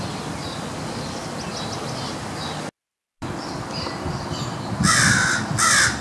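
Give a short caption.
American crow cawing.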